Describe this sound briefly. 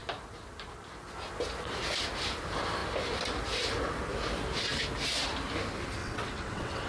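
Plastic shoe-rack frames and metal tubes being handled and snapped together.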